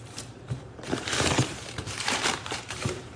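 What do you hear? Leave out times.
Sheets of packing paper crinkling and rustling as they are pulled out of a cardboard shipping box, in several bursts.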